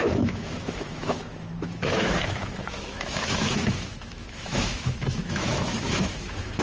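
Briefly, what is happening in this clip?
Rummaging through discarded groceries in a dumpster: irregular rustling, crinkling and knocks as items are pulled about and moved.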